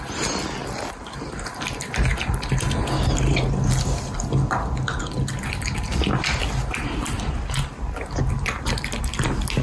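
Domestic cat eating wet cat food from a bowl: faint, irregular small wet chewing clicks that keep on without pause.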